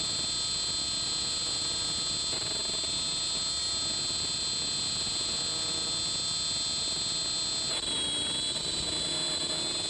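Electric RC helicopter (Rave 90 ENV) heard from a camera on its tail boom: a steady, high whine from its electric motor and drive gears, with rotor noise. About seven and a half seconds in, the whine drops slightly in pitch.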